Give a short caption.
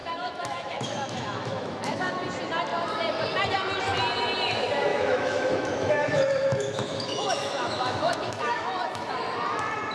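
A handball bouncing repeatedly on a wooden sports-hall floor as players dribble and pass. Voices of players and spectators run throughout, echoing in the large hall.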